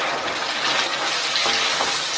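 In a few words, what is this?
frying sauce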